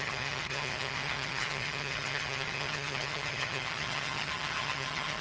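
Steady machinery drone: a constant low hum with a fainter high tone over even noise, without separate shots or changes. It drops out for an instant under a second in.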